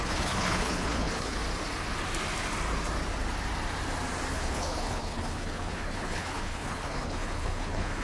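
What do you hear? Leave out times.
Steady low rumble of vehicle noise.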